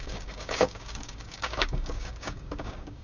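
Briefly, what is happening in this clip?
Water poured from a plastic bottle into a small paper-lined clay pot of rice, with scattered light knocks and clicks.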